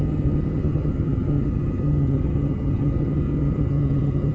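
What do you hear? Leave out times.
Airbus A320's jet engines heard from inside the cabin: a steady low rumble.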